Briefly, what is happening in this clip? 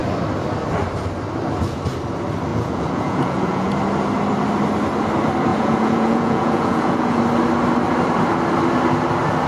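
Ride noise inside a Frankfurt VGF Pt-type tram car under way: a steady rumble of wheels on the rails.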